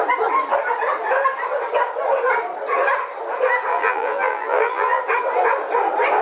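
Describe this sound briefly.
A kennel of about a hundred dogs barking all at once: a loud, unbroken din of many overlapping barks.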